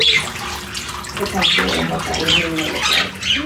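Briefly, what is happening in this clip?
A flock of budgerigars chirping and warbling. Sharp high chirps come at irregular moments.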